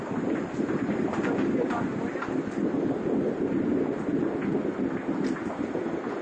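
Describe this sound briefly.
Steady low rumble of road traffic on a busy street, with many short clicks and crunches scattered through it.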